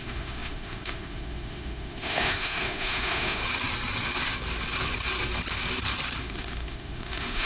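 Rustling and crinkling of something being handled and scrunched by hand. It starts about two and a half seconds in, runs for several seconds and comes back briefly near the end.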